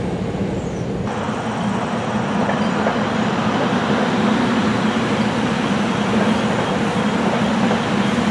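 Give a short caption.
SEPTA commuter trains running past on electrified track: a steady rumble of wheels on rail.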